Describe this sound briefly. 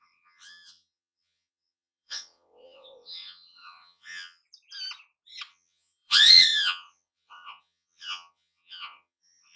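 Great kiskadee calling.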